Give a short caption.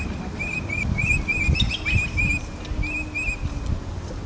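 A small bird chirping over and over in short, quick pairs of notes at one steady pitch, over a low rumbling noise.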